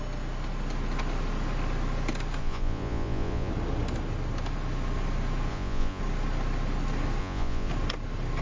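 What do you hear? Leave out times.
Heater blower fan of a 2004 VW Jetta running loud.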